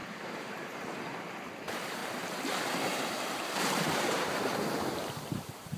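Small waves washing onto a sandy shore, with wind buffeting the microphone; the rush swells loudest about four seconds in.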